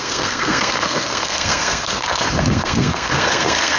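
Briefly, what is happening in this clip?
Irregular footfalls, rustling and short knocks as a dog moves about on grass close to the microphone.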